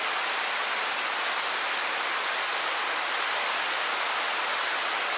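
Floodwater rushing steadily through a concrete tunnel, an even, unbroken rush of water.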